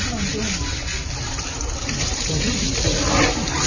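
Water from a garden hose spraying and splashing onto an elephant's body, a steady hiss that swells louder near the end.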